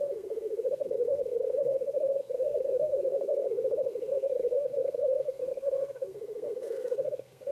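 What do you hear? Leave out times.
Black grouse males bubbling (rookooing) at a lek: a continuous low, warbling chorus.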